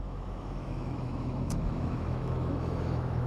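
A vehicle engine's low steady hum, slowly growing louder, with one sharp click about halfway through.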